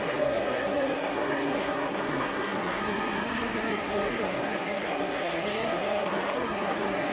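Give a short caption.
MCW Metrobus double-decker heard from inside the lower deck while under way.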